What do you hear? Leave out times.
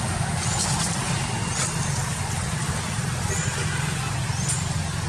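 Steady low outdoor rumble.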